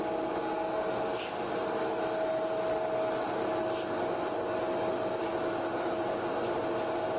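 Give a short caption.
Roller laminate press running, a steady machine drone with a constant pitched hum over it, as a laminated board passes through its rollers.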